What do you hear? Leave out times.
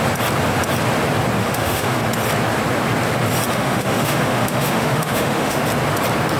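Handheld vegetable peeler scraping the skin off a green papaya in many short, quick strokes, over a steady hiss of heavy rain.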